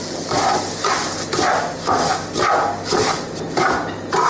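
A spatula stirring and scraping semolina as it roasts in ghee in a frying pan, with short scrapes about twice a second starting about half a second in, over a faint sizzle.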